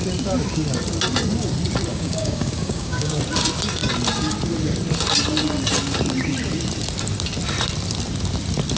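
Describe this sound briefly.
Wood fire crackling in a small folding steel fire grill, with irregular sharp pops and snaps scattered over a low steady hiss.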